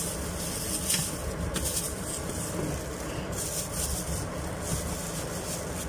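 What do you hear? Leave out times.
Rustling and handling noises from a plastic bag and fruit being moved about, over a steady low hum.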